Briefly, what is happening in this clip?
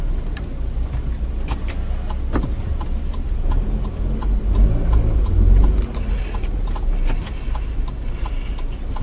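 Low steady rumble of a car driving, as picked up by a dashboard camera.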